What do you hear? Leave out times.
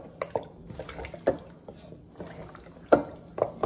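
Gloved hands mixing chopped pork ribs in a thick wet marinade in a stainless steel bowl: irregular wet squelches and clicks, with a few louder knocks of ribs against the bowl.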